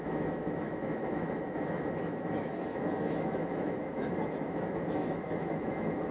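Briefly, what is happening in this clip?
Boeing 747 cabin noise during the climb after takeoff: the jet engines and the rushing airflow make a steady, unbroken noise, with a faint steady high tone over it.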